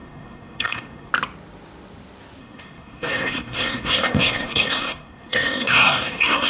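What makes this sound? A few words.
spoon stirring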